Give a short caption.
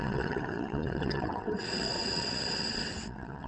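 Scuba regulator breathing recorded underwater: bubbling exhalations with a short hissing inhale after each, about two full breaths and a third inhale late on. A few sharp clicks.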